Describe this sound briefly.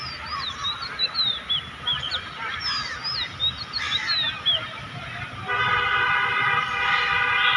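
Small birds chirping all through.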